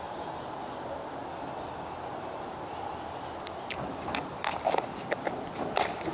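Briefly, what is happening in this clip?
Insects chirring steadily as a faint high background drone.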